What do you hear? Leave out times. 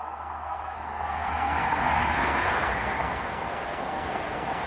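CrossCountry InterCity 125 (HST) with power cars 43207 and 43378 passing through at speed.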